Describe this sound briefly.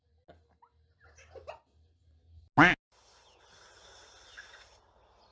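Laughter in several bursts of quick, evenly pulsed 'ha-ha-ha' sounds.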